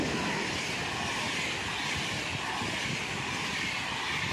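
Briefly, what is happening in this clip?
Passenger train hauled by an EU44 (Siemens Taurus) electric locomotive passing through at speed.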